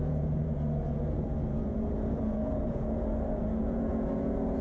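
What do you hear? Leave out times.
Vintage BMW race car's M10 four-cylinder engine running hard on track.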